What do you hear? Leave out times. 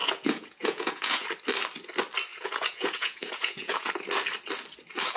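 Close-miked chewing and eating sounds from a mouthful of rice and pork belly in jjajang sauce: an irregular run of clicks and smacks, with a couple of brief pauses.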